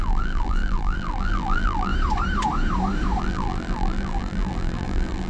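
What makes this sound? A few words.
siren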